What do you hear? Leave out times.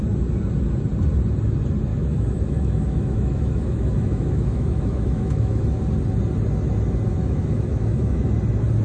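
Jet airliner cabin noise from a window seat: a steady low roar of engines and airflow.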